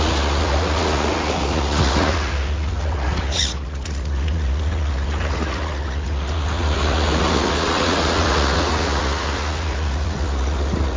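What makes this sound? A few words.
surf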